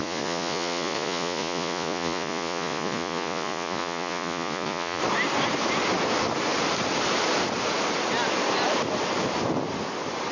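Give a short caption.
Ocean surf: waves breaking and washing in as a steady rush, with wind buffeting the microphone.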